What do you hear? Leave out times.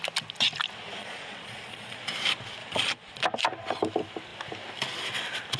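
Raw chicken pieces being stirred in marinade with a wooden spoon in a metal bowl.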